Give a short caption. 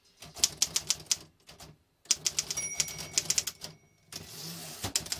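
A worn 1950s Royal HH manual typewriter being typed on.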